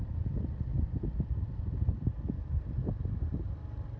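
Wind buffeting the microphone on a moving automatic scooter, a low uneven rumble with irregular gusty thumps over the scooter's engine running underneath.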